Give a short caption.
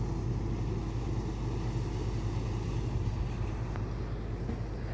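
A truck-mounted tubewell boring rig's engine running steadily with a low drone, over the rush of muddy water gushing out of the freshly bored well.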